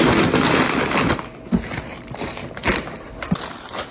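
Crinkling and rustling of something being handled close by, stopping about one and a half seconds in, followed by a few scattered knocks.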